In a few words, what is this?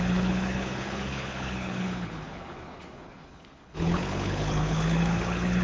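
engine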